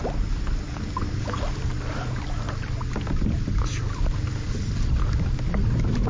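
45 lb-thrust Minn Kota electric trolling motor running under a kayak, a low steady hum getting a little louder toward the end, with water washing along the hull and a few light knocks.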